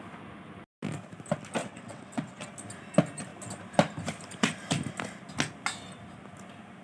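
Hands kneading a stiff ball of maida dough in a steel plate: a run of irregular sharp clicks and soft knocks as the dough is pressed and turned against the metal. They start after a brief cut about a second in and fade out near the end, over a faint steady hiss.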